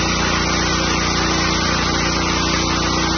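Kishan King power sprayer running steadily with a small-engine drone, its motor holding one even speed while it sends a fine mist spray up into a tree.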